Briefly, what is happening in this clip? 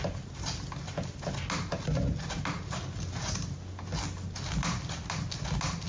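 Irregular light clicks and taps of small plastic and metal parts being handled on a plastic RC truck chassis while a screw is worked in by hand.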